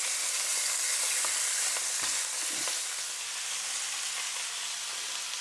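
Meat searing in hot clarified butter in a stainless steel pan: a steady sizzle, with two soft knocks about two and a half seconds in.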